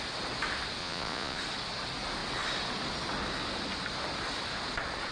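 Sawmill board line running: chain conveyors carrying sawn boards make a steady loud machine noise, with a brief knock about half a second in and another near the end.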